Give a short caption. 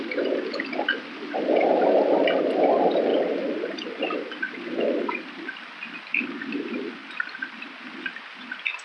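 Heavy rain falling, with many close drops tapping and dripping.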